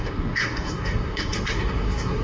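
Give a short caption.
Small scattered clicks and taps of a plastic shape cutter and fingers handling strawberry slices on a wooden cutting board.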